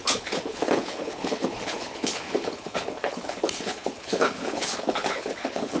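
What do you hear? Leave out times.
A litter of six-week-old puppies playing and scuffling, making small puppy noises, with many sharp clicks and a patter of claws on a hard tile floor.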